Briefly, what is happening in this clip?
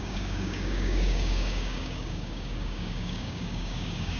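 Road traffic, mostly motorcycles and scooters, passing close by with the engines rising and falling.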